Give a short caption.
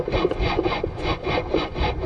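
Shimano spinning reel being cranked to retrieve line, picked up close through the rod-mounted camera: a steady mechanical grinding with a rapid run of ticks from the turning gears and rotor.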